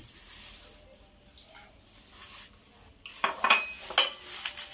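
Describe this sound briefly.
Irregular knocks and clinks of kitchenware being handled: a knife, a plastic chopper bowl and glass bowls on a counter while a red onion is cut and dropped into the chopper. A couple of the clinks ring briefly.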